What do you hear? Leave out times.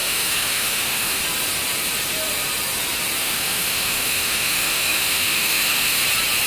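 Sagmit M120 rear hub freewheeling as the spinning wheel coasts. The freehub pawls give a fast, loud, continuous ratcheting buzz that slowly drops in pitch and fades as the wheel slows. The freehub body has just been cleaned and reassembled after two years of neglect.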